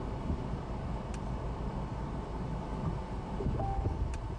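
Uneven low rumble, like wind or a vehicle outdoors, with a few faint clicks and a brief high tone about four seconds in.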